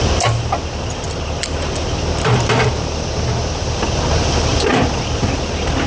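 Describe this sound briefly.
Thin steel of a cut safe lid being pried and bent back with locking pliers.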